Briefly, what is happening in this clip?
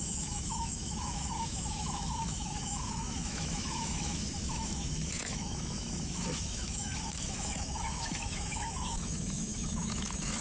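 Riverside ambience: a steady high-pitched insect drone.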